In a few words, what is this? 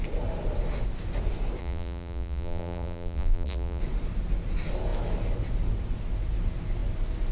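crochet hook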